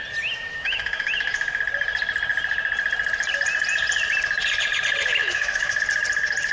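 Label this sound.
birds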